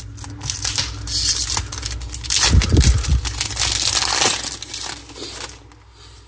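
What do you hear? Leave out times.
Plastic wrapper of a Topps baseball card pack being torn open and crinkled.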